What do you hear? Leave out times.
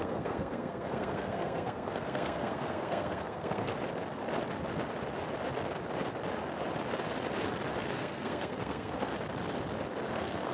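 Motorcycle cruising at steady speed: wind rushing over the microphone, with the engine running underneath.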